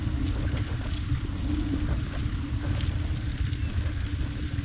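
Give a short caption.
Wind buffeting a bicycle-mounted camera's microphone over the steady low rumble of bicycle tyres rolling on a paved path.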